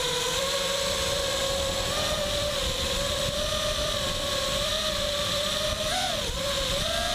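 Blade Conspiracy 220 quadcopter's brushless motors and propellers whining steadily, the pitch drifting with the throttle and briefly rising then dipping about six seconds in, over wind rushing across the onboard GoPro's microphone.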